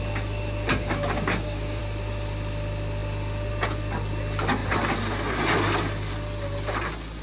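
JCB 3DX backhoe loader's diesel engine running steadily under hydraulic load as the backhoe arm digs and lifts a bucket of soil, with a steady whine that fades out near the end. A few sharp clanks from the arm and bucket, and a stretch of rattling, scraping noise around four and a half to five and a half seconds in.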